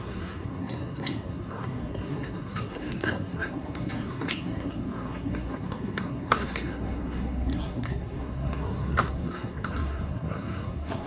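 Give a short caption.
Close-miked eating sounds: wet mouth smacks and chewing clicks from eating a soft, creamy food spooned from a small plastic cup, with light taps and scrapes of the spoon on the cup. The sharp clicks come irregularly throughout.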